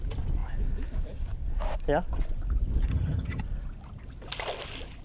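A low rumble on the microphone, then a brief splash with a hiss of spray about four and a half seconds in as a hooked bass thrashes at the surface on a bent rod.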